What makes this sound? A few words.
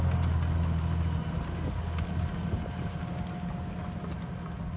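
tractor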